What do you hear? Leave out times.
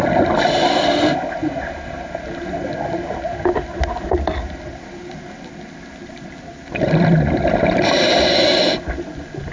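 Scuba diver breathing through a regulator underwater.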